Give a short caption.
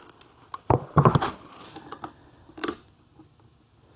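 Aluminium motorcycle crankcase and hand tools being handled on a workbench: a run of irregular scrapes, rubs and metal knocks.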